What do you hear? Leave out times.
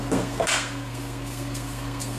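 Scattered light clinks and knocks of a small glass vanilla-extract bottle and utensils against glass mixing bowls as vanilla is measured in.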